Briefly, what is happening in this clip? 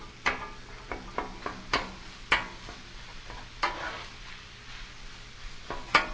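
Ground beef and onions frying on a hot Blackstone flat-top griddle while a spatula chops and scrapes through the meat against the steel top, giving irregular sharp clacks and scrapes over a steady sizzle.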